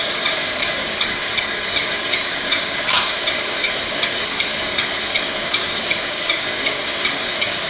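Small hydraulic pump of an RC garbage truck running steadily as it drives the compactor, a continuous hiss with a regular tick about three times a second. One sharp, louder click comes about two and a half seconds in.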